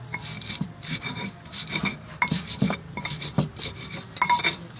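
Stone pestle grinding fresh red chilies, shallots and shrimp paste on a flat stone mortar (ulekan and cobek): repeated gritty scrapes and stone-on-stone knocks, roughly one to two strokes a second.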